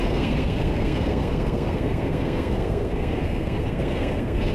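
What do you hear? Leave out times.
Wind from the flight's airspeed rushing over a handheld camera's microphone during a tandem paraglider flight: a loud, steady rush strongest in the low end.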